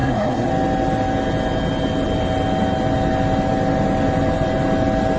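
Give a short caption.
DJI Phantom quadcopter's motors and propellers whining steadily, picked up by the camera riding on the drone, several steady tones with only a slight drift in pitch.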